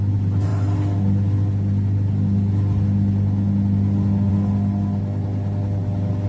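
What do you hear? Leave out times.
1994 Bompani BO27027 washer-dryer in its wash phase, the drum turning with water and laundry: a steady low motor hum.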